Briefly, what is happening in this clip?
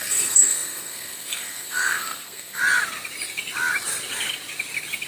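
Wild birds calling: soft chirps scattered throughout.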